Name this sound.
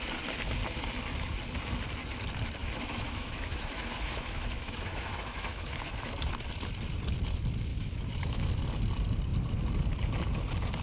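wind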